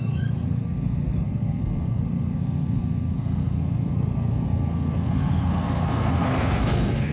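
Telehandler diesel engine idling with a steady low rumble, while a distant siren falls away and stops about half a second in. Near the end, tyres hiss past on the wet road, swelling to the loudest point about six and a half seconds in and fading.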